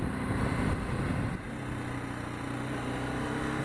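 BMW G 310 GS single-cylinder engine running under way, with wind rush. The note is uneven at first and settles to a steady pitch about one and a half seconds in.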